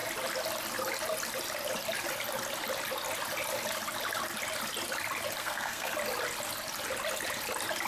Into a cement underground mine, a small river is flowing. It's going in an hole, what we call in spelunking french word "a loss".